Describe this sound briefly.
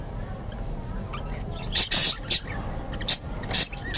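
Budgerigars giving short, high chirps in bursts.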